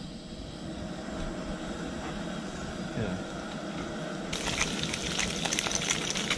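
Fish pieces frying in butter in a frying pan: a soft, steady sizzle that about four and a half seconds in turns into a louder, dense crackling sizzle.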